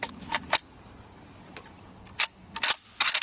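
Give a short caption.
Metallic clicks and clacks of an AK-pattern rifle being loaded.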